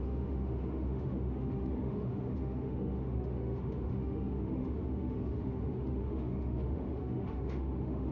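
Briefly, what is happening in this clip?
Dash 8 Q400's twin turboprop engines and propellers droning steadily, heard from inside the cabin.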